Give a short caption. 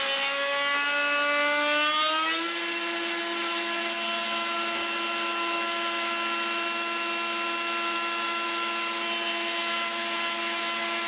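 Table-mounted router running with a steady whine.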